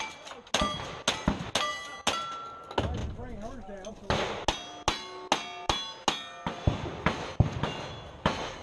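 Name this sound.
gunshots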